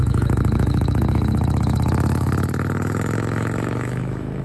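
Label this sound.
engine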